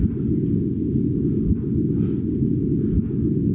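LIGO gravitational-wave signal GW150914, turned into audio and played through a loudspeaker: a steady low rumbling noise with three brief thumps about a second and a half apart. Each thump is the chirp of two black holes colliding, the ripple in space-time recorded by the detector.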